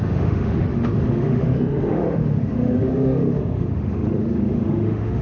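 A steady low rumble with indistinct voices mixed in.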